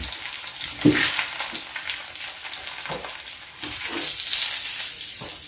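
Egg-battered cabbage cutlets sizzling in hot oil in a frying pan, with a few short knocks of a spatula against the pan and plate as the pieces are lifted out.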